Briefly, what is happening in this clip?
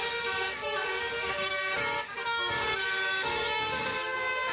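Tour bus's basuri telolet horn playing a loud, unbroken tune of stepped notes.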